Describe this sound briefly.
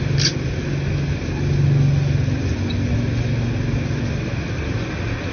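Road traffic on a wet street: a low engine hum that swells and fades as vehicles pass, over a steady hiss.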